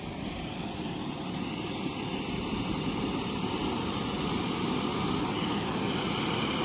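John Deere 5405 CRDI tractor's diesel engine running steadily under load as it pulls a rotavator through a flooded paddy field, puddling the wet soil.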